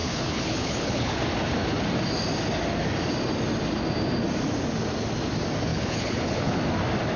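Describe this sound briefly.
Double-stack intermodal freight cars rolling past: a steady rumble of steel wheels on rail, with thin, high wheel squeals that come and go several times.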